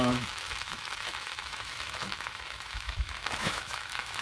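Slice of Texas toast sizzling steadily on a hot Blackstone flat-top griddle, a soft even hiss.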